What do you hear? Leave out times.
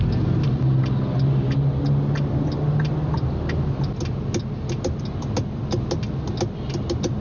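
Cross traffic passing in front of a car waiting at a red light: motorcycles, a jeepney and a box truck going by, heard from inside the cabin over a steady low engine hum. A run of quick sharp ticks sounds through most of it.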